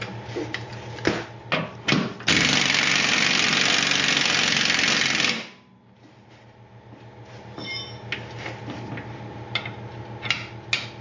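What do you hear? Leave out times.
Impact wrench hammering at a seized, rusted control-arm nut in repeated bursts: a few clanks.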